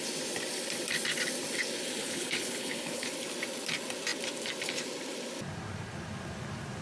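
Food sizzling in a frying pan, a steady hiss with sharp crackling spatter pops. About five and a half seconds in, it cuts off suddenly to a steady, duller rushing noise.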